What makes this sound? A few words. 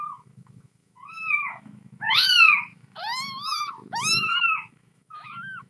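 kitten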